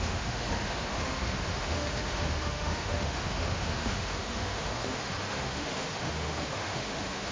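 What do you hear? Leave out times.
Steady, even rush of a narrow waterfall falling down a rock face into a pool.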